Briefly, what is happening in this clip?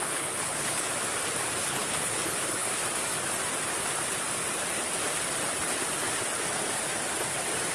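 Fast-flowing floodwater rushing and churning into white foam around people wading through it: a steady, even rush of water.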